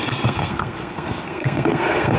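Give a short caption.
Acer laptop touchpad being clicked with a fingertip: scattered sharp clicks, about half a dozen.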